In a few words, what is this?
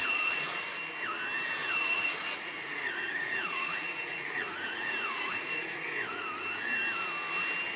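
vacuum cleaner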